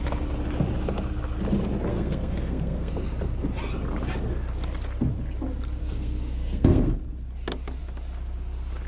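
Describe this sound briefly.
Plastic kayak hull being shifted and dragged on a car roof.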